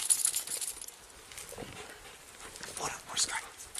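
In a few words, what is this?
jingling metal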